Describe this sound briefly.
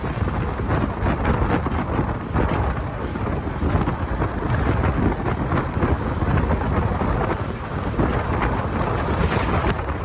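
Wind buffeting the microphone held out of a moving passenger train's window, over the steady running rumble of the coach's wheels on the rails.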